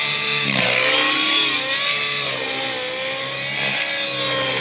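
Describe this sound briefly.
Radio-controlled model aircraft engine whining in flight, its pitch rising and falling as it manoeuvres and passes.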